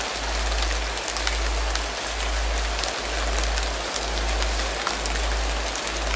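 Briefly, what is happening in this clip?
Meditation background soundscape.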